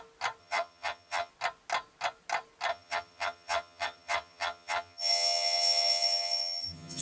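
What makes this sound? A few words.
stopwatch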